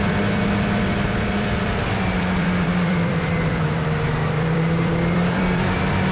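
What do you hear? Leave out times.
1979 Scorpion Whip snowmobile's Cuyuna 440 two-stroke twin engine running under way.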